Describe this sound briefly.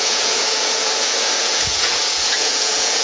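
Surface grinder making light finishing passes on a straight edge, fed down about a tenth and working toward sparking out. A steady hiss of the grinding wheel and spray-mist coolant runs over a faint steady hum of the machine.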